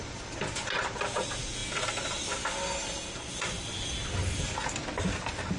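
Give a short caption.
Scattered clicks and rattles of cables and video connectors being handled at the back of a CCTV DVR.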